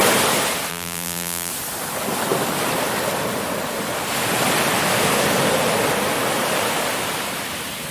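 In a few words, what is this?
ocean waves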